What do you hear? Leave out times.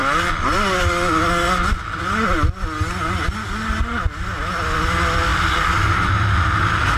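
A 2009 Yamaha YZ125's two-stroke single-cylinder engine under hard riding, its pitch climbing and dropping again and again with the throttle and gear changes. Heavy wind rumble on the microphone.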